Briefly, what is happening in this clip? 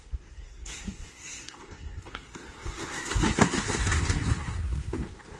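A Muscovy duck bathing in a small plastic pond, beating its wings and splashing water in quick strokes.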